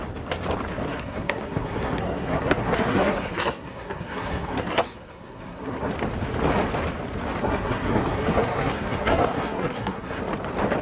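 Strong wind gusting against the tent, the tent walls flapping and snapping in surges that ease off for a moment about four and a half seconds in. These are gusts up to 35 miles an hour, strong enough to rock the stovepipe back and forth.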